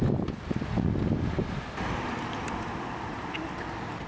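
Wind buffeting the microphone in uneven low gusts for the first two seconds, then settling into a steadier outdoor rush.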